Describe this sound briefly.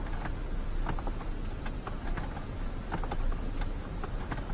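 Inside a truck's sleeper cab: a steady low rumble with frequent light, irregular clicks and creaks as a man does sit-ups on the bunk.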